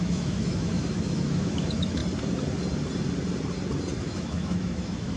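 Steady low rumbling background noise with a hiss above it, unchanging throughout. A couple of faint, short, high chirps come about one and a half seconds in.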